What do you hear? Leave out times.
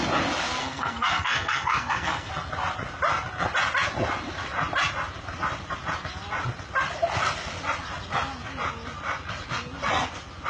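Dogs barking in short, repeated calls.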